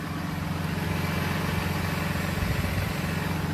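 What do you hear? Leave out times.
A Ram 5500's 6.7-litre Cummins turbo-diesel idling steadily, heard close with the hood open.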